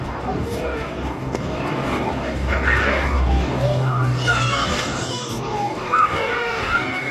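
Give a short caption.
A crowd of children playing, many high voices shouting and calling over one another without clear words.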